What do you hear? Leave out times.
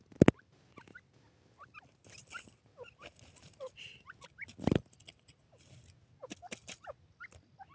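Grey francolins giving soft, short squeaky calls, scattered irregularly throughout.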